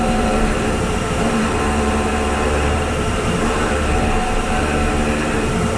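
Tormach PCNC 1100 CNC mill's spindle running at 5100 RPM while a 1/4-inch high-speed-steel end mill pockets out aluminium in a roughing pass: a steady machining hum and whine.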